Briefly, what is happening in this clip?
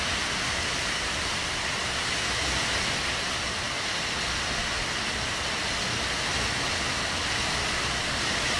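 Steady heavy rain pouring down, an even hiss.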